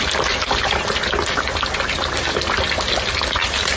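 Whole fish deep-frying in a wok of hot oil: the oil bubbles steadily with frequent sharp crackles and pops, a few louder ones near the end as the fish is lifted out with tongs.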